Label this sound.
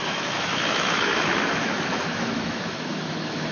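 vehicles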